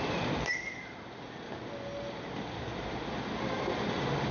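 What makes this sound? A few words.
baseball bat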